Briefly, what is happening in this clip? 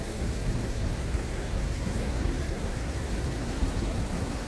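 Waterfall rushing over boulders: a steady, unbroken wash of water noise.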